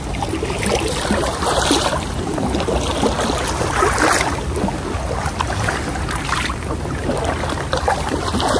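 Packraft paddle strokes: a double-bladed paddle dipping and pulling through shallow floodwater, soft splashes every second or so, the clearest about four seconds in.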